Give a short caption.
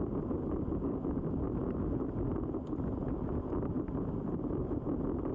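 Steady wind noise rushing over the microphone of a camera carried on a racing bicycle riding fast in a group.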